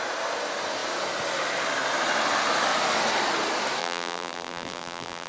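A car passing by: tyre and road noise swells to a peak about halfway through, then fades away.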